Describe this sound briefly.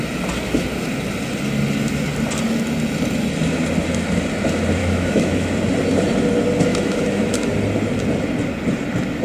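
EN57 electric multiple unit departing and moving away.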